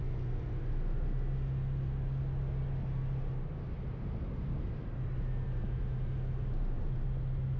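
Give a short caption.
A vehicle engine running, with a steady hum that breaks off a few times, and wind noise on the microphone.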